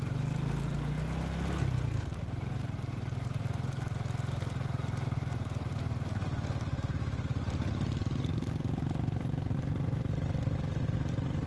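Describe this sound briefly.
Small motorcycle engine running while ridden along a rough dirt track. Its note rises and falls as the throttle opens and closes.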